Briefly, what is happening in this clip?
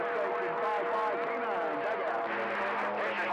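CB radio receiver on channel 28 picking up skip: several stations transmitting over one another, a jumble of garbled, overlapping voices. Steady heterodyne whistles sit on top, changing pitch several times as carriers key up and drop, so the channel is doubled and blocked.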